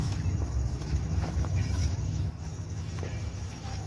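Hands firming loose, dry soil around a newly planted sapling: soft, irregular scrapes and pats of earth, over a low rumble.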